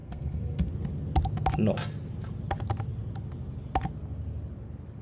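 Typing on a computer keyboard: a dozen or so scattered, irregular key clicks, over a faint low hum.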